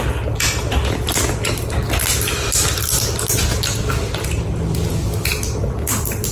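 Boiled crawfish being peeled by hand: quiet, irregular cracks and crackles of shell breaking apart, thickest through the first half, with some wet chewing.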